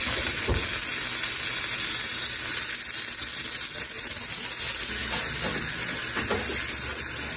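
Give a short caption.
Sliced duck sizzling loudly in a frying pan while it is turned with wooden chopsticks.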